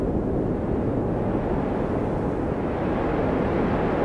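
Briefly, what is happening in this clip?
Steady, low rushing wind of a snowstorm.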